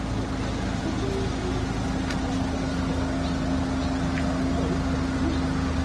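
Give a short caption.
A steady low mechanical hum with a held low tone and a rumble underneath, running without change, in the manner of a machine or engine running nearby.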